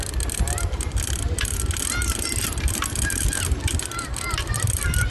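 A bicycle being ridden along a concrete lane, with a steady low wind rumble on the microphone and scattered rattling clicks from the bike. Short high chirps come and go throughout.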